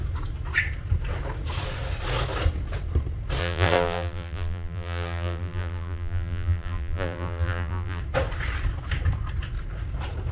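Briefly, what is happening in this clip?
Cardboard being handled and worked by hand: scattered rustles, scrapes and light taps.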